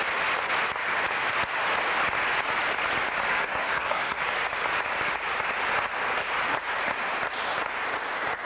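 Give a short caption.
A roomful of people applauding.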